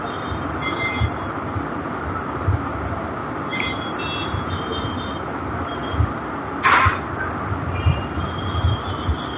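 Steady low background noise with scattered faint, short high-pitched tones. A brief sharp noisy sound about six and a half seconds in is the loudest moment.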